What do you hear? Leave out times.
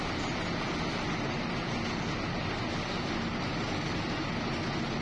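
Belt-driven open reciprocating refrigeration compressor of an air blast freezer running with its electric drive motor: a loud, steady mechanical noise with a faint even hum.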